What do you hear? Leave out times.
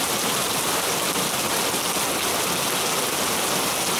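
Steady rain falling, an even hiss with an occasional single drop ticking a little louder.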